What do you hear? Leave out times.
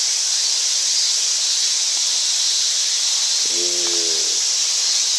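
Steady, high-pitched hiss of a summer insect chorus.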